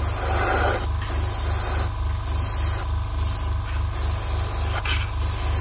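Gravity-feed airbrush spraying paint in short hissing bursts, about one a second, as the trigger is worked to lay freehand streaks. A steady low hum runs underneath.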